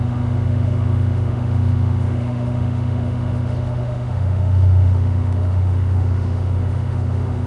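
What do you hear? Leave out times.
Small engine of a grass-cutting machine running steadily at an even speed.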